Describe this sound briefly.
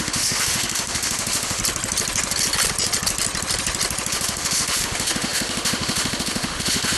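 Antique stationary gas engine with heavy spoked flywheels running steadily, its firing making a rapid, even beat that never stops.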